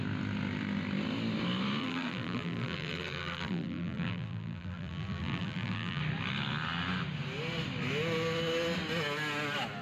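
Motocross dirt bike engines revving on the track, their notes rising and falling over and over as the riders throttle and shift.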